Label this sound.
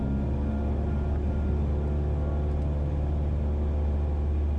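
aircraft engine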